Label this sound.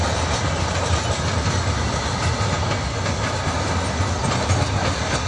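freight train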